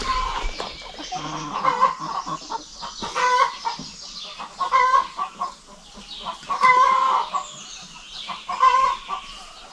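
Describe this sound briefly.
Chickens clucking in short repeated notes.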